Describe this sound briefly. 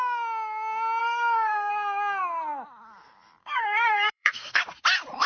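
A white Pomeranian howling: two long, wavering howls.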